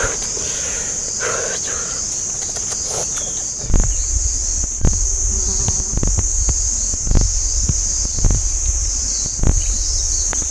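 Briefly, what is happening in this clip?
Steady high buzz of forest insects.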